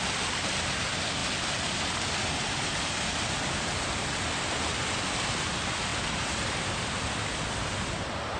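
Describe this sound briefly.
Waterfall and its travertine cascades, a steady rush of falling water, with wind buffeting the microphone in uneven gusts.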